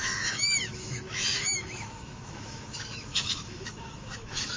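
Gulls calling: several short calls in the first two seconds, each rising and falling in pitch, and a brief sharp knock a little past three seconds.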